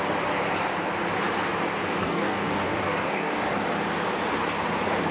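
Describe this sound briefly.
Kiesel KMC 600 demolition excavator's Isuzu six-cylinder diesel running steadily under load as the long boom moves.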